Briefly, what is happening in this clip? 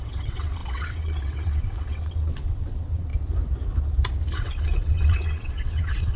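Windshield washer fluid pouring from a plastic jug through a funnel into the washer reservoir, in several spells of splashing.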